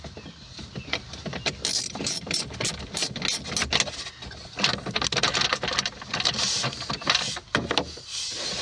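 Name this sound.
dash trim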